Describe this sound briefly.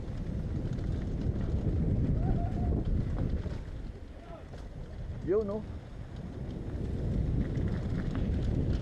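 Wind buffeting a helmet-mounted camera's microphone over the rumble of mountain bike tyres on a dirt trail during a fast downhill run.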